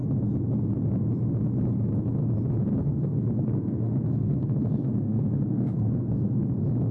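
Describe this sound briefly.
Steady airliner cabin noise from the engines and airflow inside an Airbus A330-300 in flight, with Rolls-Royce Trent 700 turbofans. It is loud and distorted because the microphone was set wrong, with a few faint clicks.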